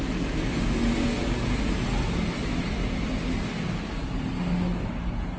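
Steady low rumbling background noise with an even hiss, without distinct strikes or a rhythm.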